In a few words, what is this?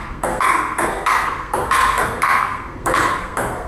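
table tennis ball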